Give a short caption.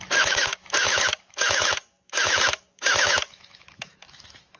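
Electric gel blaster firing: five short bursts of rapid shots, a pause, four more short bursts, a few scattered single clicks.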